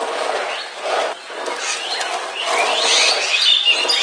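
Outdoor ambience: a steady background hiss with small birds chirping, short high chirps coming more often in the second half.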